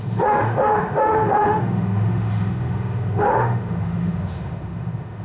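Five short, loud animal calls: four in quick succession, then one more about three seconds in. A steady low hum runs underneath.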